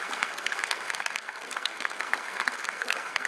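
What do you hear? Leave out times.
Audience applauding: dense clapping from many hands that starts all at once and holds steady.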